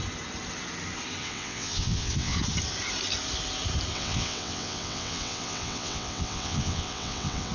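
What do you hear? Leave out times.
Paneer steaks sizzling in a hot grill pan.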